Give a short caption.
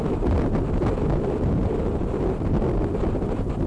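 Steady, loud wind buffeting on the microphone of a Yamaha XT 350 dual-sport motorcycle's handlebar camera while riding at highway speed, a low rumble that covers the engine.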